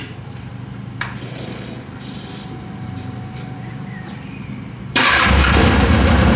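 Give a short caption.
Kawasaki ZX-6R inline-four through its stock exhaust silencer: after a few footsteps and clicks.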